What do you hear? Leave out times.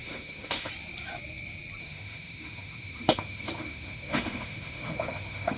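Steady high-pitched insect chirring.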